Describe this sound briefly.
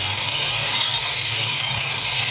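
Homemade electric drill boring a 16 mm bit through a steel channel, the motor whining and its pitch wavering under load over a heavy low rumble from the cut. The bit wobbles in the chuck.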